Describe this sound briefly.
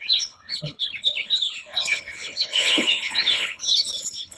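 Many small birds chirping together, a dense, busy chorus of short high calls.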